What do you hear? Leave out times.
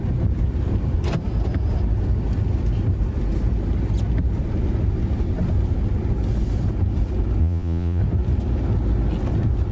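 Steady low rumble of a car being driven on a wet concrete road in the rain, heard from inside the cabin: engine and tyre noise.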